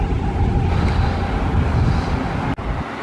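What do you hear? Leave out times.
Outdoor town ambience: wind on the microphone and a low rumble of distant traffic.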